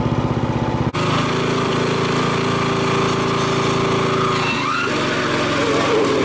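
Pulley-swapped Craftsman riding lawn mower engine running: a pulsing idle that changes abruptly about a second in to a steady, faster run as the rear tire spins in a burnout on a wooden board. From about five seconds in a rough scrubbing sound from the tire joins the engine.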